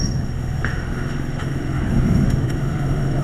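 Low, steady background hum and rumble, swelling slightly in the middle, with a faint click about half a second in.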